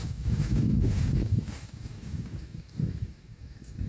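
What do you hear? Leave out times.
Low rumbling noise of a handheld phone being moved and turned around, with footsteps through grass.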